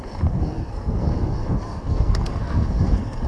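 Mountain bike riding fast down a dirt singletrack: wind buffeting the camera microphone over the rumble of tyres and the rattle of the bike on rough ground, with a couple of sharp clicks about two-thirds of the way in.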